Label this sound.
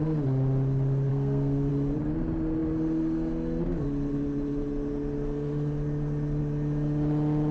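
motorcycle engine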